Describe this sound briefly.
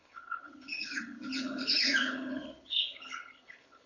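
Cockatiels chirping and whistling in three quick bursts of short, repeated notes, separated by brief pauses.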